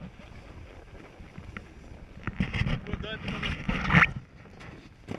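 A man's voice close to the microphone for a couple of seconds, starting a little under two and a half seconds in, exclaiming or talking with bending pitch. Before it there is a low hiss with a few clicks, typical of a snowboard scraping over packed snow.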